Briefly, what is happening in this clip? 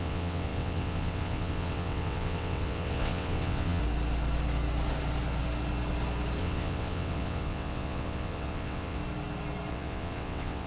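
Cabin noise inside a moving Irisbus Citelis Line city bus: a steady low diesel engine drone with a constant hum.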